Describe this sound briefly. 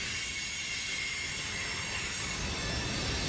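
Freight cars of a passing mixed freight train rolling by at close range: a steady rumble of wheels on the rails with thin, high-pitched wheel squeal running through it.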